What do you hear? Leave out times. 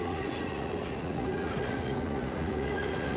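Double-stack intermodal well cars rolling past on a curve: a steady heavy rumble and clatter of wheels on rail, with wheel flanges squealing in several shifting tones.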